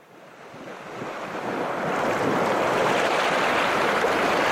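Ocean surf fading in from silence and growing steadily louder.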